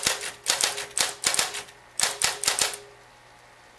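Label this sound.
typewriter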